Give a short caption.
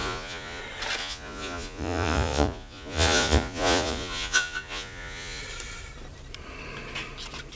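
Light metallic clinks, clicks and rustling from hands working wires and tools against a metal power-supply chassis.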